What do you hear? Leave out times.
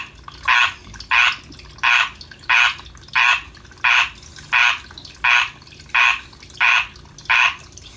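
Male Pacific tree frog giving its courtship call to a female.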